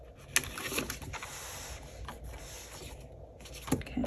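Paper and plastic sleeves rustling and sliding as a paper tracker card is handled in a small ring binder. There is a sharp click about half a second in and another near the end, as the binder's metal rings are opened.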